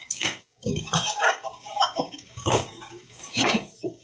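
Cardboard packing being handled and pulled out of a mailer: scraping and rustling with several sharp taps and knocks, the loudest about half a second, two and a half and three and a half seconds in.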